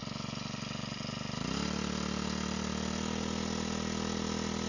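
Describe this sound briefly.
Small red Ozeam 1.3 hp outboard motor running with a new two-blade propeller that churns the water in a test tub.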